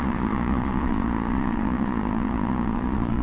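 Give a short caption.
Car engine idling at a standstill with a steady low hum.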